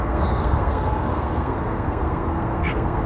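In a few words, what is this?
nuthatch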